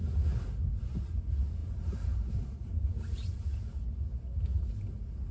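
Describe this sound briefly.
Steady low road and engine rumble of a car driving, heard from inside the cabin, with faint passing swishes.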